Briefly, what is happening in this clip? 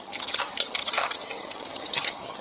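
Block of cream cheese being pulled from its cardboard box and unwrapped from its foil: crinkling and rustling of foil and paperboard in irregular bursts.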